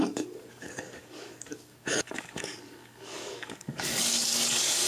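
Bathroom tap turned on, water running for about a second and a half near the end, then cut off abruptly. Before it, a few faint knocks and rustles.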